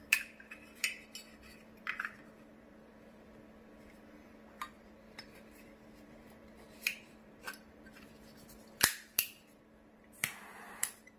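Scattered metallic clicks and clinks from a Zippo butane torch insert being handled and fitted into its metal lighter case, with a sharper pair of clicks later on and a short scraping slide near the end.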